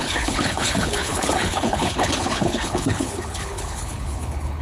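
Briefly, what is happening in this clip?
Puppies scrambling on and through a corrugated plastic drainage pipe: irregular knocks and scratches, with a few short puppy yelps mixed in.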